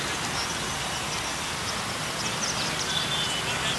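Open-air ambience: a steady low background rumble with faint, short high bird chirps scattered through it.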